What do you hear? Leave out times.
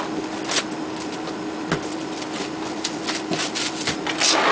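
Plastic cling wrap crinkling and crackling in irregular clicks as blocks of cheese are wrapped by hand.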